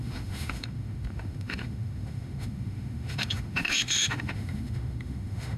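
Clear plastic blister packaging handled by hand: light scattered clicks, then a short burst of crinkling and scraping plastic about three and a half seconds in.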